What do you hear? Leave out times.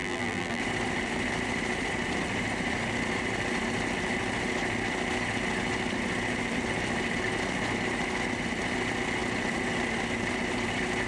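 Small vintage tractor's diesel engine running at a steady speed as the tractor drives along, towing a loader wagon.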